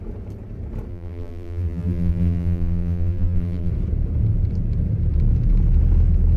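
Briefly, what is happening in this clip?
Cabin noise of a GMC Yukon Denali driving on a snow-covered road.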